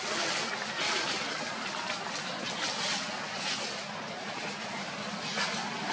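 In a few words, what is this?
dry leaves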